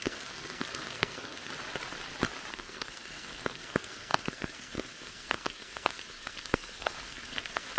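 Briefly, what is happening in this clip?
Rain falling in a forest: a steady hiss of rain with many scattered sharp drops.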